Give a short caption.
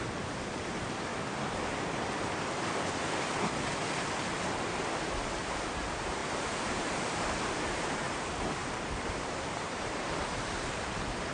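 Pacific Ocean waves churning and splashing through a rocky chasm and over a rock shelf: a steady rush of surf and white water.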